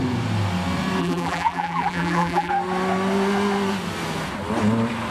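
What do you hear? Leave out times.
Peugeot 106 rally car's engine driven flat out, its note climbing under acceleration and dropping at gear changes and lifts for corners.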